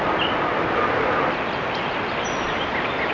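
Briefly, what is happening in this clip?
Daytime outdoor ambience through a trail camera's microphone: a steady hiss with small birds chirping.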